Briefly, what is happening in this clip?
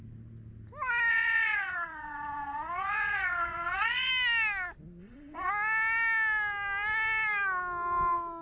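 Cat yowling in an aggressive standoff with another cat, the threat display before a fight: a short falling call that sinks into a low growl.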